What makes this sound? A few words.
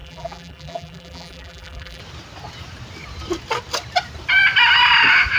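rooster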